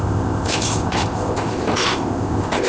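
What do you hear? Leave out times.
A Japanese pull saw cutting a softwood strip by hand. A few separate strokes come first.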